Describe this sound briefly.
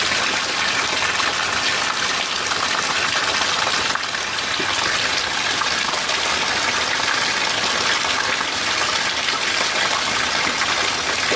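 Steady rain falling: an even hiss with scattered small ticks of drops.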